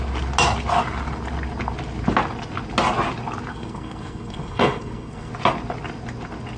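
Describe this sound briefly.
A stirring utensil knocking and scraping against a frying pan as meat, carrots and potatoes are mixed.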